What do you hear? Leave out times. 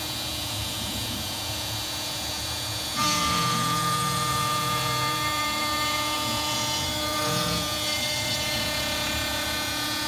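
Shapeoko 3 CNC router's spindle whining steadily as its bit cuts through the edge of a plywood monitor bracket.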